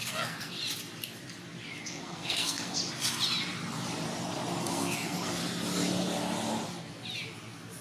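Short, high chirping bird calls repeated every second or so, over a low steady rumble that swells in the middle and fades about six and a half seconds in.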